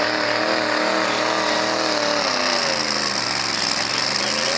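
Engine of a big lifted off-road truck running hard at high revs under load. Its pitch wavers, sags about three seconds in, then climbs again.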